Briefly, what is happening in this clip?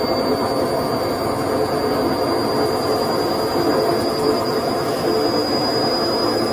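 Candy front-loading washing machine on a spin cycle: a loud steady whir and rumble with a high whine that creeps slowly up in pitch.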